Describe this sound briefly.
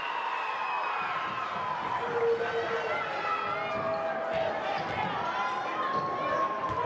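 Basketball being dribbled and bouncing on a hardwood gym floor during play, under constant crowd voices and shouting in the gym.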